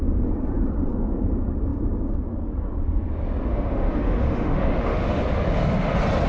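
Air rushing over the camera of a rocket payload descending under its parachute: a steady low rumble, with a hiss that grows louder and higher from about two seconds in.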